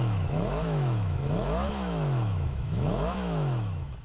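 Motorcycle engine revved three times, its pitch rising and falling smoothly with each rev, fading out near the end.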